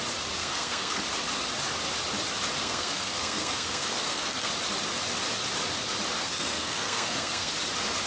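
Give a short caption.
Steady, even hiss of background noise.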